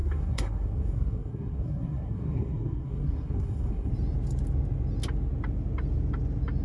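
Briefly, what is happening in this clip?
Truck engine droning steadily as heard inside the cab while driving.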